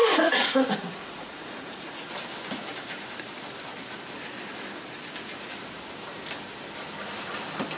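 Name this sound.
cough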